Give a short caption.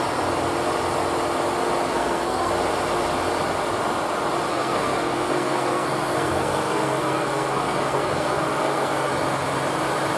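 Diesel engine of a loaded Mitsubishi Fuso dump truck running steadily as the truck moves slowly on a steep grade, getting slightly louder as it comes closer.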